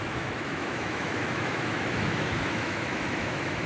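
Surf: small waves breaking and washing up a sandy beach, a steady even rush.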